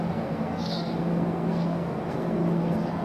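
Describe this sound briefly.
City street ambience: a steady low hum of traffic.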